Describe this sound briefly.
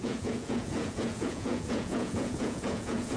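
BR Standard Class 4MT 4-6-0 steam locomotive No. 75078 running under way, heard close beside the engine: a steady rapid rhythm of exhaust beats and working motion over a constant hum.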